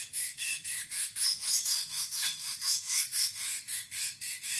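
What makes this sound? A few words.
knife sharpening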